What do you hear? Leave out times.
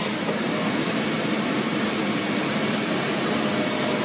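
Steady airliner cabin noise, the engines and air-conditioning running with faint steady tones over a constant rush.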